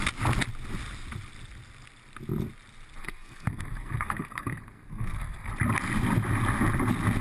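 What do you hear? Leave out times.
Water rushing and spraying against a kitesurf board under a board-mounted camera, with wind buffeting the microphone: a loud, steady rush.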